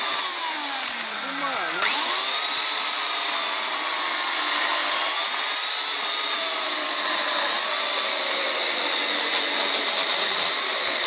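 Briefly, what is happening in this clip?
Intertool DT 2204 electric chainsaw cutting through a log, its motor whine running continuously and wavering in pitch as the chain bites into the wood.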